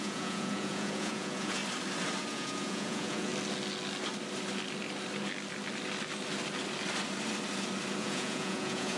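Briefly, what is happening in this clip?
Tractor engine running steadily while a Zanon pick-up mulcher gathers and shreds dry walnut leaves and twigs: a steady engine and rotor hum under a dense, continuous crackle of debris being chopped.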